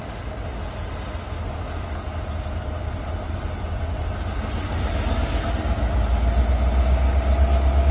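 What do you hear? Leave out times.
Diesel freight locomotives running as they approach slowly, a deep steady engine rumble. It dips a little.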